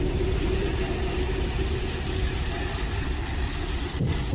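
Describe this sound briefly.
Pickup truck engine idling steadily, an even low hum.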